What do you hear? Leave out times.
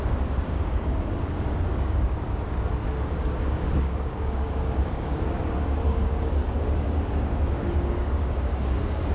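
Road traffic crossing a bridge: vehicle engines and tyres over a steady low rumble.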